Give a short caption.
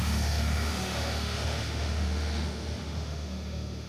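A passing motor vehicle.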